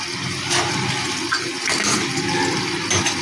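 Three light clicks or taps, the loudest about one and a half seconds in, from kitchen things being handled over a bowl, with a steady low hum underneath.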